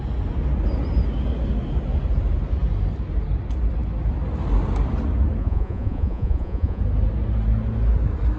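FB Mondial Pagani 1948's 125 cc engine idling steadily, a low even rumble.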